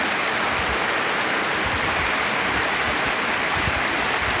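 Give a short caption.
Steady, even rush of floodwater, with rain falling.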